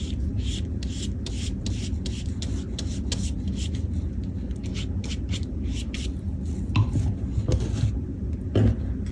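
Scissors snipping through magazine paper in a rapid run of short snips. Two louder knocks come about two-thirds of the way in, under two seconds apart.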